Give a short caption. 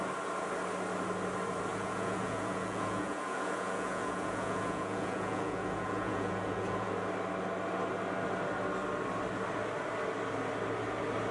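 Electric rack-railway train of the Gornergrat Bahn running uphill, heard from inside at the front: a steady mechanical hum and whine over rumbling wheel and rail noise.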